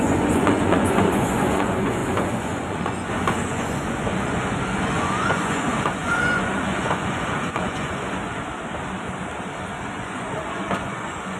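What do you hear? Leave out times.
A Pakistan Railways GMCU-15 diesel-electric locomotive runs in close by.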